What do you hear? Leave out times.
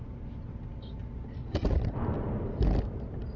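Socket ratchet clicking in short bursts as it is swung back and forth on the brake caliper bolts of a 1986 Cadillac Eldorado.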